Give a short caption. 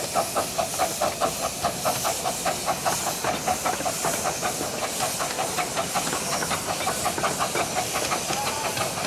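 A 15-inch gauge miniature steam locomotive working along the line.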